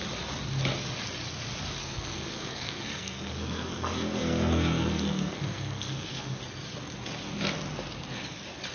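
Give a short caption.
Spice paste and dried shrimp sizzling in oil in a wok, stirred and scraped with a spatula.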